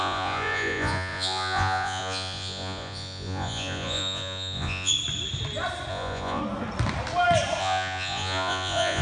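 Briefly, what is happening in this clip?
A basketball being dribbled on a hardwood gym floor during play.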